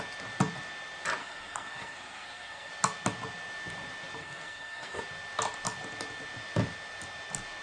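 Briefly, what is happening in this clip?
Plastic K'nex rods and connectors clicking as they are snapped together and handled during assembly: scattered sharp clicks, some in quick pairs.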